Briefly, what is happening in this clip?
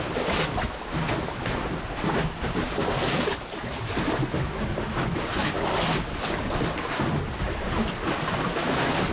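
Strong sea wind buffeting the microphone in uneven gusts, with a low rumble, over the wash of choppy waves against the breakwater.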